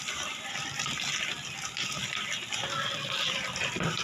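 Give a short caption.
A hand mixing thick lentil and gram-flour batter in a stainless steel bowl: faint wet stirring with a few small sharp ticks scattered through.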